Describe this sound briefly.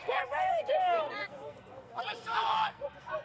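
Several voices calling and chattering at once across an open sports field, overlapping so that no words come through.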